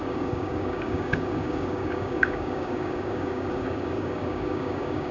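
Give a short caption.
Sharp clicks of the parts of a Tokyo Marui Hi-Capa airsoft pistol's frame and grip as they are handled and worked apart.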